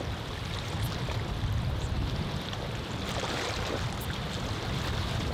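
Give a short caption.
Wind buffeting the microphone over rippling water, a steady low rumble with a few faint ticks.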